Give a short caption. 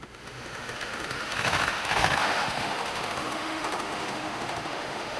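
HO-scale Athearn Genesis SD45-2 model diesel locomotive running in reverse around the layout track.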